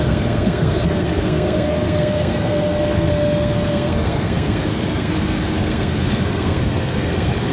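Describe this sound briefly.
Cabin noise inside a 2007 New Flyer D40LFR diesel low-floor bus under way: a steady drone of engine and road noise.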